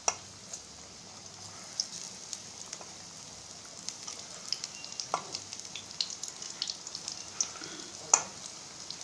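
Besan pakoras deep-frying in hot oil in a kadhai: a steady sizzle with scattered crackles. A few louder clicks stand out, the strongest about five and eight seconds in.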